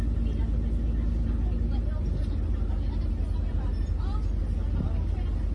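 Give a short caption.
Steady low rumble of the ferry's diesel engines heard from the deck while under way.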